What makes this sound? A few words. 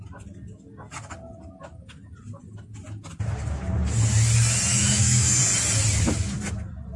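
electric drill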